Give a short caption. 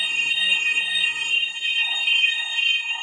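Fire alarm sounder on a Hochiki ESP addressable system, set off by a smoke detector test, sounding a loud, fast two-tone alternating alarm tone.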